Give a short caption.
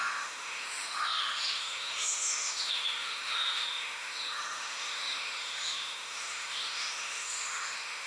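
Forest bird ambience: several birds calling in short repeated notes over a steady background hiss.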